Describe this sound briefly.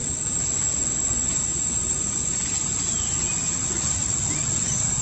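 Steady high-pitched drone of insects (crickets or cicadas) over low outdoor background noise.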